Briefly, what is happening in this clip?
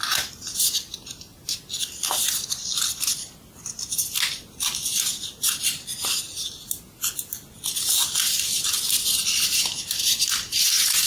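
Kraft paper rustling and crinkling as it is folded and creased by hand: short scratchy bursts and small crackles.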